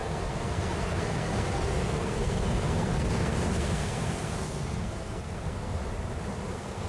Laguna Verde, Región de Valparaíso, Chile - pacific ocean, waves
Laguna Verde, near Valparaiso, Chile. Sound of the waves and water flowing back over the sand, recorded near a power station
(Sony PCM D50, DPA4060)